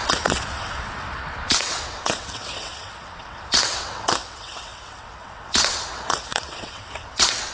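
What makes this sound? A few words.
air rifle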